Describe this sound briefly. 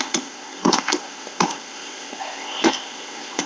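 Computer keyboard typing: irregular keystrokes with short pauses between them, a few louder than the rest.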